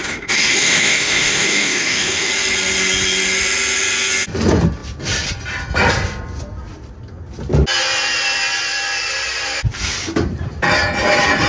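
Angle grinder with a cutting disc cutting through the bull bar mounting, a high-pitched running cut in several long stretches broken by short pauses and a few brief bursts.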